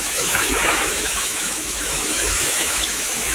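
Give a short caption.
Artificial indoor rain pouring continuously onto the floor of the installation: a steady, dense hiss of falling water and splashing drops.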